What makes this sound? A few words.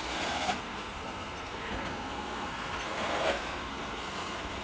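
freight train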